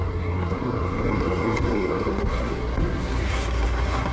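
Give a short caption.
Car driving, heard from inside the cabin.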